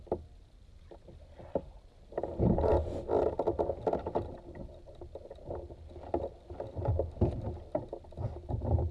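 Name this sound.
kayak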